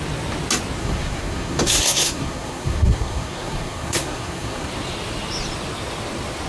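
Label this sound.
Go stone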